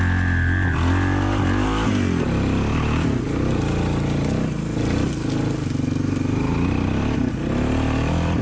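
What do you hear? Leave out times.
Honda 300 ATV's single-cylinder four-stroke engine running under load, its revs rising and falling over rough, wet ground.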